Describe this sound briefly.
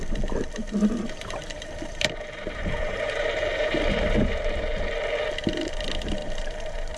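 Boat motor running steadily with a low rumble and water noise.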